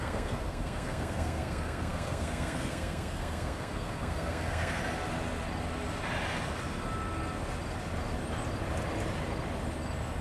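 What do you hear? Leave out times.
Double-stack container train rolling past: a steady rumble of freight cars on the rails.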